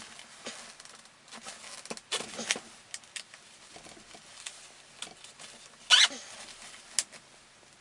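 Gloved hands handling and pulling at an electric unicycle's metal suspension frame: scattered soft knocks, rubbing and scraping, with a short squeak that drops in pitch about six seconds in.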